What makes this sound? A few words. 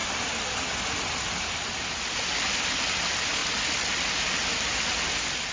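stream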